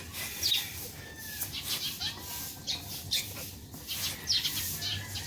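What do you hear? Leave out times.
Newborn Shih Tzu puppies squeaking as they nurse: many short, high squeaks and soft clicks.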